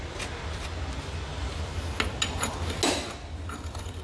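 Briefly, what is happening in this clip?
Sharp metal clinks and taps of a hand tool and screws being worked on a motorcycle's clutch cover, about half a dozen.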